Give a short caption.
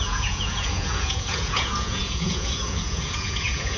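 Outdoor ambience: insects keep up a steady high drone, with short, falling chirps repeated over it and a few faint clicks.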